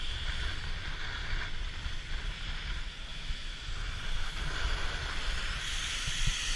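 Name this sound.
skis on snow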